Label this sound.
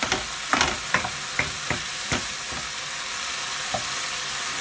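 frying food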